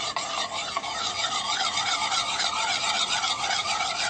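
Metal spoon beating egg and milk in a ceramic plate: a steady rhythmic scraping and squeaking of metal against the plate, about three strokes a second.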